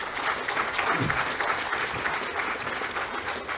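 A congregation applauding: many hands clapping steadily, easing off slightly near the end.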